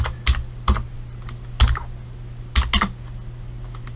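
Computer keyboard being typed on slowly: single keystrokes, sharp clicks with irregular gaps between them, some in quick pairs.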